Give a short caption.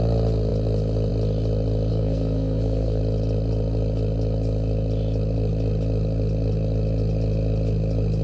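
A 2015+ Subaru WRX's turbocharged 2.0-litre flat-four, breathing through a J-pipe and a Greddy RS catback exhaust, firing on a cold start. It catches.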